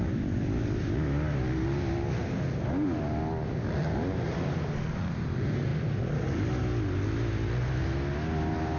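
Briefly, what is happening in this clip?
Piranha P190R pit bike's single-cylinder four-stroke engine, heard close up from on board, revving up and down without a break as the bike is ridden hard around a dirt motocross track.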